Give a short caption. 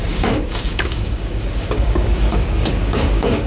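Heavy cleaver chopping roast pork on a thick round wooden chopping block.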